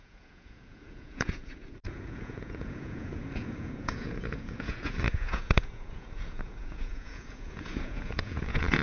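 Wind buffeting the camera microphone and water rushing past a sailboat's hull under way, with scattered sharp knocks and clicks. It gets louder from about one and a half seconds in.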